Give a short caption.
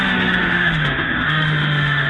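Sportbike engine at high revs on a race track, heard from an onboard camera: its pitch steps up through several upshifts and climbs on a long straight.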